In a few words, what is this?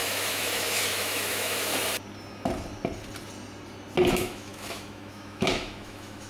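water tap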